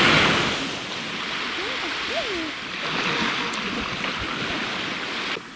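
Small waves washing onto a sandy beach: one louder surge at the start, then a steady wash, cut off shortly before the end.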